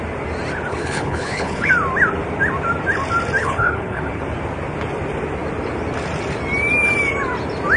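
Songbird singing loud whistled notes: a quick run of sharp up-and-down notes about two seconds in, one long arched whistle around seven seconds, then three steep rising notes near the end, over a steady background hiss.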